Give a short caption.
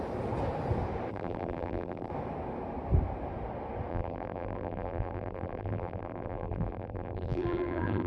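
Fukuoka City Subway 2000N-series train pulling out of the station: the inverter-driven traction motors give a steady high tone and several whines that climb in pitch as it accelerates, with the cars rumbling past and the sound fading as the train runs into the tunnel.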